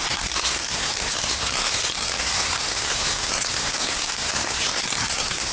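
Light rain pattering on leaf litter and branches: a faint, steady hiss of irregular drips.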